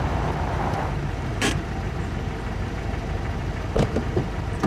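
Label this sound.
car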